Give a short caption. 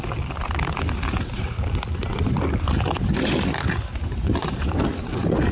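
Ice skate blades scraping and gliding on canal ice stride after stride, with wind rumbling on the microphone.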